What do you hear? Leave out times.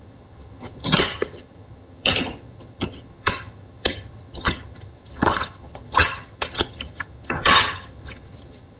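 Sticky slime being handled by hand: quick wet clicks and pops in two bunches.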